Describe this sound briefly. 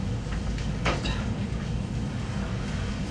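Room tone of a lecture hall.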